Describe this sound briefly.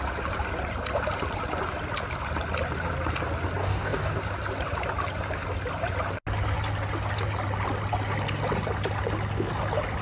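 Shallow stream trickling steadily over rocks.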